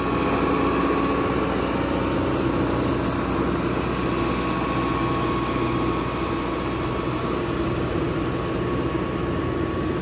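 Diesel engine of heavy asphalt-paving machinery running steadily, with a steady high whine over the engine note.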